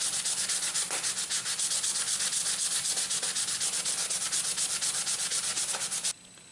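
150-grit sanding block rubbed by hand over a knife handle's walnut scales and brass in quick, even back-and-forth strokes, with one light click about a second in. The sanding cuts off abruptly about six seconds in.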